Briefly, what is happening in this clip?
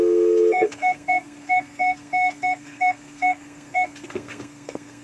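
Telephone speakerphone.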